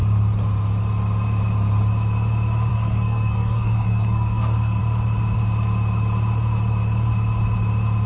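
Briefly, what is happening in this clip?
Side-by-side UTV engine running steadily at a constant speed, with a steady high whine over the engine note.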